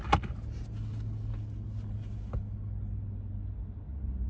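A sharp click about a third of a second in and a fainter one a couple of seconds later, from a foundation bottle being handled, over a steady low hum inside a car.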